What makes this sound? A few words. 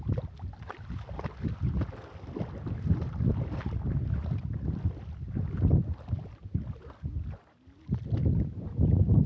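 wind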